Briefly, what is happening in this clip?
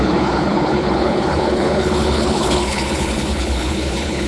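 A field of NASCAR Cup Series stock cars racing past at speed, their pushrod V8 engines running flat out in a loud, steady drone of many engines together.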